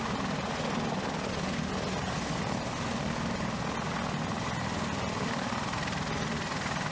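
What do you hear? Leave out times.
Helicopter rotor and turbine engines running steadily: a continuous dense rush with a faint, steady high-pitched whine.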